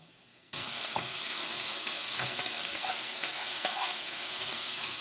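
Red and yellow bell pepper strips dropped into a hot wok with beef strips, frying in a steady sizzle that starts suddenly about a second in, with faint crackles.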